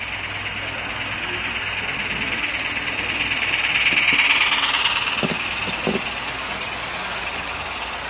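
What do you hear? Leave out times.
HO scale Athearn Genesis Big Boy model steam locomotive passing close by, its Tsunami sound decoder playing steam locomotive sounds through the model's small speaker over the rolling of the wheels on the track.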